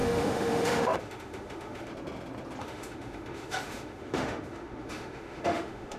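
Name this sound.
running water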